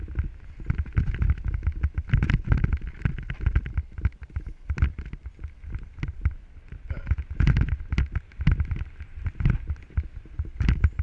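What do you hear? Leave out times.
Mountain bike descending rough dirt singletrack, heard from a helmet-mounted camera: tyres rolling and crunching over dirt and roots under a steady rumble, with the bike rattling and knocking hard over bumps at irregular moments.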